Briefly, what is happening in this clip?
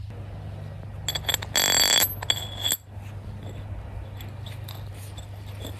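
A round metal blade rubbed by hand against sandpaper, heard as several short bouts of scraping with abrupt cuts between them.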